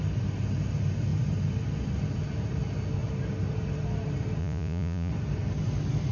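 ATR 42 turboprop engine and propeller heard inside the passenger cabin, right beside the propeller, on approach: a steady, loud low drone that holds level throughout.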